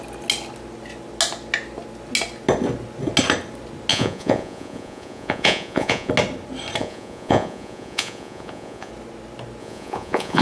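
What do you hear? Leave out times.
Glass clinks and knocks as liquid is poured from a glass measuring cup into a glass mason jar.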